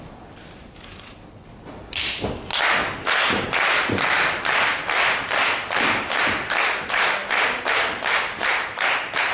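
Crowd clapping in unison in a large hall, a steady beat of about two to three claps a second that starts about two seconds in. A few heavier thuds are mixed in among the claps.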